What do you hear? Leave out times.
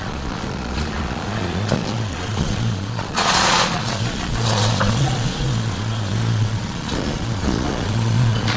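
A steel shovel scrapes over asphalt several times while scooping up a spilled heap of earth, over the steady hum of an idling engine.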